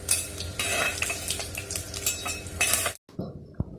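A spatula stirring and scraping in an earthenware pot while dried red chillies and curry leaves sizzle in hot oil, with a run of short scrapes and clinks. The sound cuts off abruptly about three seconds in.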